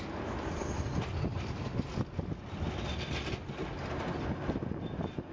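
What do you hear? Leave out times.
A 71-623.02 low-floor tram running along its track, heard from inside the car: a steady rumble of wheels on rail with repeated knocks over joints.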